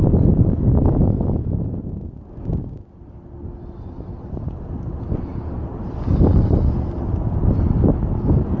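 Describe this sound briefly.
Wind buffeting the microphone in gusts.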